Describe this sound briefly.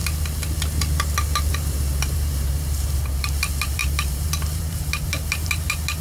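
Chopped greens sizzling and steaming in a heavy pot over a wood fire while being stirred with a wooden spoon. Later on the spoon gives a fast run of sharp clicks against the pot.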